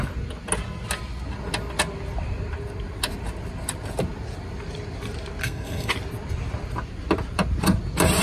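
Scattered light clicks and knocks of hands fitting connectors and fittings on the underside of an electric car. Near the end a power tool with a socket extension starts up loudly, driving a bolt.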